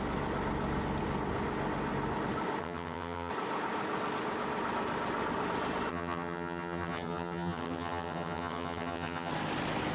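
Fishing boat's engine running steadily and loud. The sound cuts off abruptly near the end.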